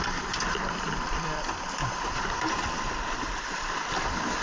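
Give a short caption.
Wind buffeting the microphone over choppy water slapping against an aluminum boat.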